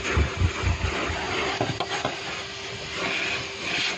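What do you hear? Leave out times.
Vacuum cleaner running, a steady airy hiss over a constant hum, as the interior is vacuumed.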